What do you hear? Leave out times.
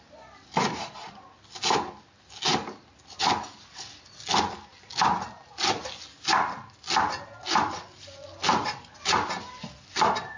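Knife chopping food on a wooden board.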